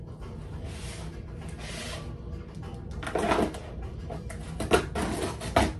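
A USPS Priority Mail shipping box being sliced open and handled: faint scraping along the tape, a louder scratchy rustle about three seconds in, then several sharp clicks and knocks near the end.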